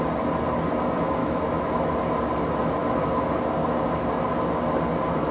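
Steady background hum and hiss, with no distinct sounds standing out: room tone.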